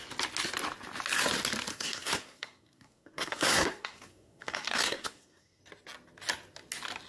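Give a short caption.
A Pez dispenser's blister pack being pried apart by hand: bursts of crinkling and tearing of the clear plastic shell and card backing, with sharp clicks and knocks.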